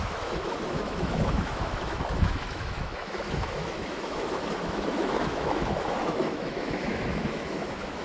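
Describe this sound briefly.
Strong wind buffeting the microphone in irregular gusts, over small waves washing against shoreline rocks.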